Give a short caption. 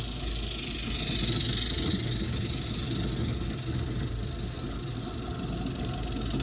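Miniature ride-on steam train passing close by on its track: a steady, loud rumble of wheels on the rails.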